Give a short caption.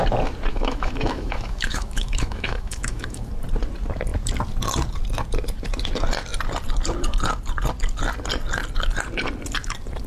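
Close-miked chewing and biting of braised chicken feet, with wet mouth sounds and frequent crunching.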